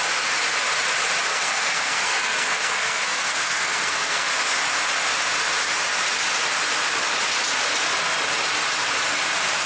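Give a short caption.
Model trains rolling along the layout track.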